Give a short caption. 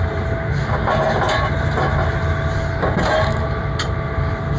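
Tracked demolition excavator running steadily, with a thin steady whine that drops out now and then, while its grab handles steel antenna tubes.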